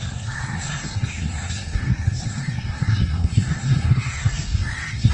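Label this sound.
crow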